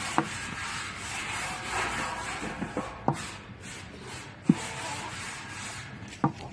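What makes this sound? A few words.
broom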